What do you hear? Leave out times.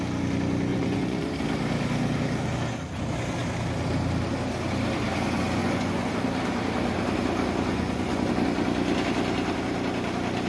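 Napier grass chipping machine running steadily, a loud machine drone whose load swells and eases now and then as grass is fed into it.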